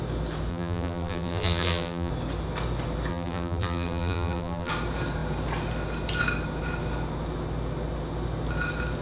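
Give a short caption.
Eating clams in garlic butter with the fingers: clam shells clicking against a glass bowl and against each other, with wet mouth sounds as the meat is sucked from the shells.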